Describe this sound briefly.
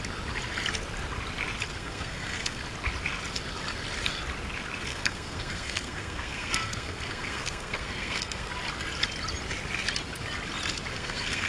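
Double-bladed kayak paddle stroking through calm river water: quiet, irregular splashes and drips as the blades dip in and lift out, over a steady watery hiss.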